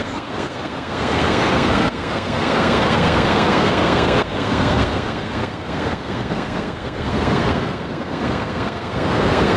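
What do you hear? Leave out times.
Chest-to-head-high typhoon swell breaking on the beach.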